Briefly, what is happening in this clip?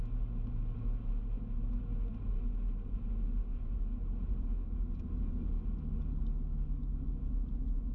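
A car driving along, its engine humming at a steady pitch for most of the stretch.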